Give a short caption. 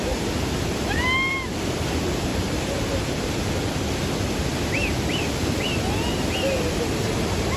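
Steady rush of water from the Niagara River rapids and falls.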